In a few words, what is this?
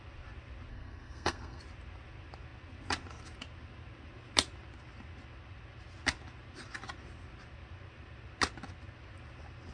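trading cards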